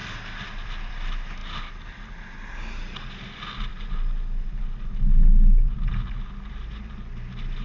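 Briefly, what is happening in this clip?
Wind buffeting a GoPro mounted outside on a car's hood while the car drives at highway speed, with tyre and road rumble underneath.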